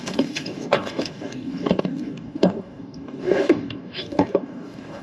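Irregular sharp clicks and knocks of hand tools being handled, about six of them roughly a second apart, over light rustling of dry leaves.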